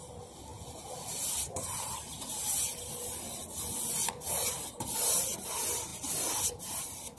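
Paintbrush strokes swishing back and forth across ribbed aluminum camper siding, a run of short scratchy strokes about one or two a second, starting about a second in.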